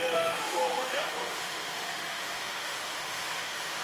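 A man's voice trails off in the first second or so, leaving steady background noise in a large, empty building with no distinct event.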